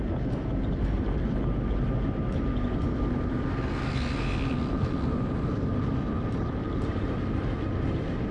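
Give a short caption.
Riding noise from a motor scooter under way: a steady low rumble of wind and engine.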